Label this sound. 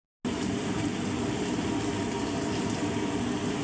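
frying pan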